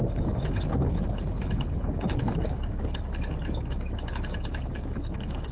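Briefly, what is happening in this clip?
WWII-style military Jeep driving slowly over a rough gravel forest track: a steady low engine drone under frequent, irregular knocks and rattles from the body and suspension jolting over the ruts.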